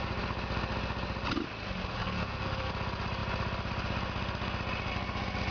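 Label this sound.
motorcycle engine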